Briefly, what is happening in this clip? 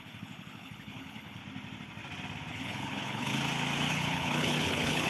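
Stihl MH 610 tiller's 212 cc four-stroke engine running steadily.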